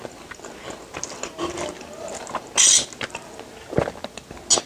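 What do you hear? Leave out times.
Close-up eating of egg noodles: chewing and mouth sounds, with a metal fork clinking and scraping on a stainless steel plate in short, irregular strokes.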